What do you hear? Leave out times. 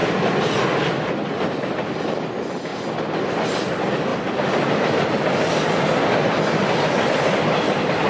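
Freight cars, tank cars and autoracks, rolling across a steel girder railway bridge: a steady, loud noise of wheels running on the rails, with faint high wheel squeals coming and going.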